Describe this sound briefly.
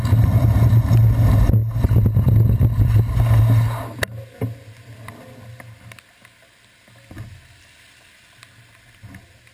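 Loud muffled rumble of wind and wet-road noise picked up by a handlebar-mounted GoPro in its waterproof housing while the bicycle rolls along.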